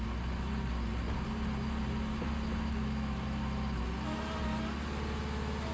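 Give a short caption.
JCB Teleskid skid steer's diesel engine running steadily as it works its bucket, scooping mulch out of a dump truck body. The engine note steps up and down a few times with the load.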